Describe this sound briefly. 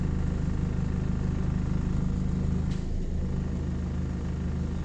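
Bus engine running steadily under way, heard from inside the passenger saloon: a loud, even drone.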